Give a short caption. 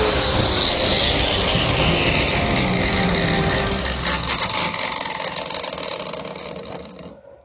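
Angle grinder with a flap disc sanding a weathered wooden board, running steadily with a high whine.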